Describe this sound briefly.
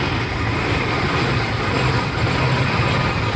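Steam traction engine rolling along a road on its iron-rimmed wheels, growing louder as it approaches and passes.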